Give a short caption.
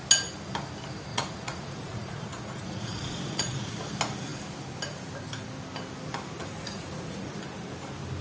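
Metal spoon stirring dry flour in a glass bowl.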